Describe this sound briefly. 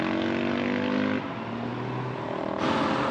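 Cars driving off one after another, engines revving and accelerating.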